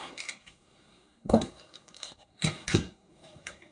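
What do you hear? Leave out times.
Hand tools and brass flare fittings being handled: a few sharp metal clacks and clinks.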